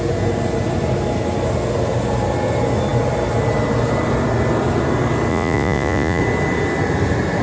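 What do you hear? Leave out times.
HTC concrete floor grinder and Ermator industrial dust extractor running together: a steady, loud machine drone with a low hum underneath.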